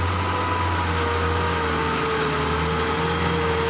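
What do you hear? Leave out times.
Diesel box truck climbing a steep uphill grade, its engine running at a steady drone that grows louder as it draws close and passes.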